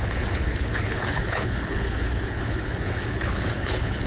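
Wax-soaked cardboard burning in a paraffin-filled cookie-tin firepit: the flames crackle steadily, with a few sharper pops about one and a half seconds in and again near the end, over a low rumble.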